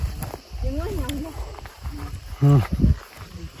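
A few short vocal sounds from climbers: a gliding murmur about a second in, a brief voiced sound near three seconds and a short 'mm' near the end, over an uneven low rumble.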